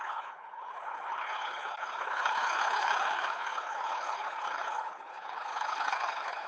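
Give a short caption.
Recorded English Electric Class 37 diesel engine sound from Coastal DCC's Class 37/0 sound file, played by a DCC sound decoder through two small speakers in a Bachmann OO-gauge Class 37 model, running under power as it hauls coaches, mixed with the model's running noise on the track.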